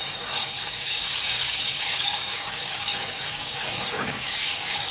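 Batter sizzling on a hot gas-fired griddle as it is ladled and spread. The hissing swells about a second in and eases off toward the end.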